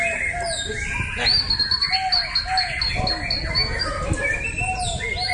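Many white-rumped shamas singing at once from cages hung side by side: a dense, overlapping mix of whistles, glides and short repeated low notes. A high held whistle comes in about a second in.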